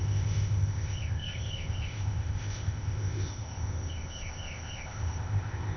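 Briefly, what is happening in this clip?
Outdoor ambience: a steady low hum.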